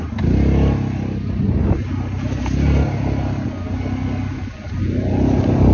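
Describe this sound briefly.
Quad (ATV) engine running under the rider on a rough dirt track.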